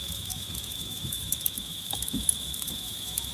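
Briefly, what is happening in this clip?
Wood fire crackling with frequent sharp pops.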